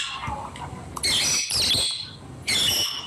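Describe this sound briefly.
Peach-faced lovebirds calling.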